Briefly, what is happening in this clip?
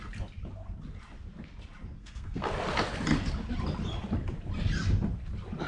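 Choppy water sloshing and lapping against a kayak hull and bridge pilings, over a steady low rumble.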